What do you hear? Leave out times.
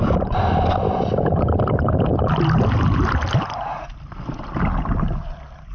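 Scuba diver breathing through a regulator underwater.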